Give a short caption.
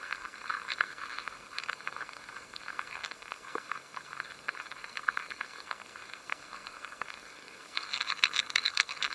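Grain weevil (Sitophilus granarius) larvae feeding inside rye kernels, amplified by a high-sensitivity sensor: a rapid scratching crackle of many fine clicks over a hiss, like grains rubbing together.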